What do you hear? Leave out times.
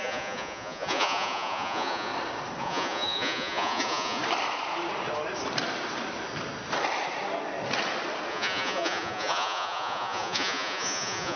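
Squash rally: the ball being struck by rackets and hitting the court walls and floor, a string of sharp smacks and thuds at irregular intervals, with short high squeaks from court shoes on the wooden floor between them.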